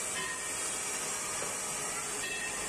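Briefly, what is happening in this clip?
A high-speed paper dona (bowl) making machine running continuously, its press die working through foil-laminated paper with a steady metallic clatter and hiss.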